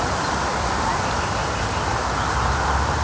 Morasko, Deszczowa roads - two trees
standing between two birches in rather athletic gusts of wind. thousands of tiny leaves spraying a blizzard of subtle noise and pulsating rustle. 120 degrees.